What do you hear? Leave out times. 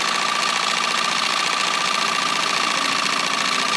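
Electric sewing machine running steadily as it stitches a long seam in fabric, with a steady whine.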